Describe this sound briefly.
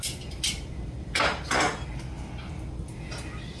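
Scattered short clicks, scrapes and light metal clinks of someone working at opening a corked bottle of red wine.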